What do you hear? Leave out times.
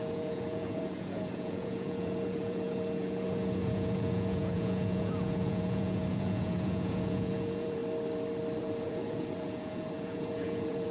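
Cabin sound of an Embraer E-175 jet taxiing, its two GE CF34 turbofans running at low taxi power: a steady hum with several held tones.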